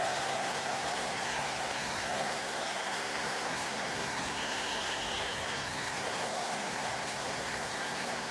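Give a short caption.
A large concert audience applauding steadily after an opera aria, with a few whistles and cheers rising above the clapping.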